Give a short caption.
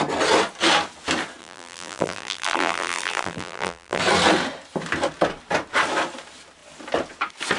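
Homemade twig broom, made from wild berry bushes, sweeping dry debris and grit across wooden floorboards in repeated scraping strokes.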